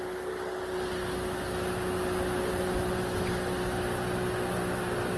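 A steady motor hum from the boat, one constant tone with a deeper drone joining about half a second in and holding level.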